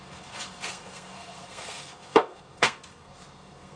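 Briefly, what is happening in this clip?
Knocks and thuds from a person moving and handling things at a wall.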